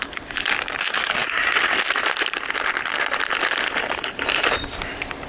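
Plastic zip bag of cinnamon sticks crinkling as it is handled and opened, with many small crackles and clicks, easing off near the end.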